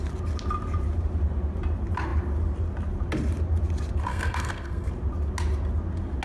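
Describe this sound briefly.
Handling noise from pulling a pump's power cord through a fountain bowl and moving the submersible pump about inside it: scattered light knocks, clicks and rustles over a steady low hum.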